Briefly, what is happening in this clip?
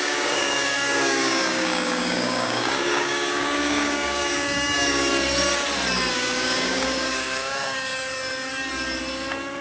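Align T-Rex 600 Nitro RC helicopter in flight: its glow-fuel engine and rotors whining at high revs, the pitch rising and falling again and again through aerobatic manoeuvres.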